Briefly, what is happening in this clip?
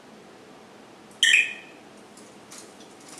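African grey parrot calling.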